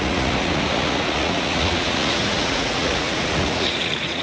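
Steady rush of water and wind as a small open boat runs through breaking surf, with a brighter hiss about four seconds in.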